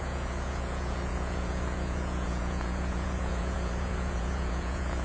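Steady electrical mains hum with an even hiss underneath, unchanging throughout.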